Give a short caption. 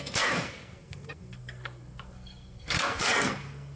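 Pneumatic impact wrench hammering in short rattling bursts on rusted crossmember bolts.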